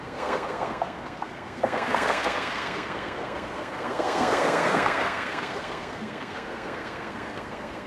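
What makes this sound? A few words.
waves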